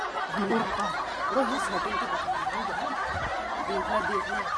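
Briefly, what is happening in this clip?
Continuous snickering and chuckling laughter from several overlapping voices, with a few low voice sounds underneath.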